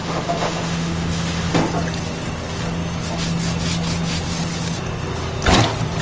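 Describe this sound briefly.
Gloved hands handling a raw pork shoulder, with soft wet handling sounds as spice rub is worked into the meat.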